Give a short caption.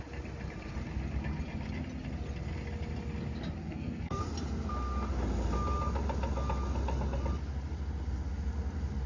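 Bulldozer's diesel engine running steadily.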